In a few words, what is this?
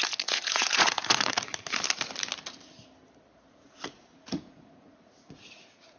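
card pack wrapper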